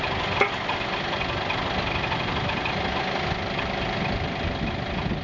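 Forklift engine idling steadily, holding a steel arm up on a hanging scale. A single sharp knock about half a second in.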